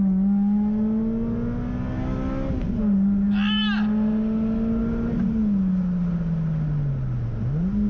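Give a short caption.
Honda Civic Si's K20 four-cylinder with the muffler deleted, heard from inside the cabin under hard acceleration.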